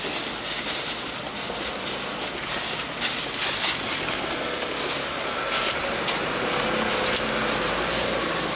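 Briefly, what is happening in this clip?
Thin plastic bags crinkling and rustling in short bursts as portions of sundae and offal are bagged by hand, over a steady noise bed.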